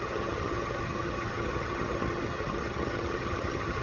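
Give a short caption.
Steady low hiss with no speech.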